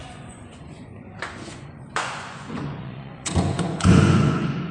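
A few clicks and knocks, then a heavy thud about four seconds in; the sound cuts off suddenly just before the end.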